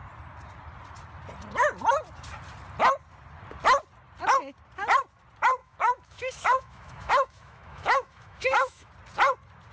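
A dog barking repeatedly: about a dozen sharp barks, starting about one and a half seconds in and coming a little more than one a second. Before the barking there is a soft rustle, like footsteps through dry fallen leaves.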